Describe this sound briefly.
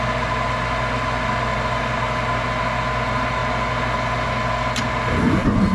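Gas furnace inducer motor running with a steady hum while the hot surface igniter heats.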